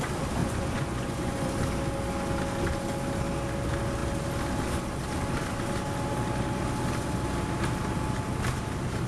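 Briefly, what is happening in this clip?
Interior of a 2010 NABI 40-SFW transit bus cruising on a highway: the steady low drone of its Cummins ISL9 diesel engine under road and tyre noise.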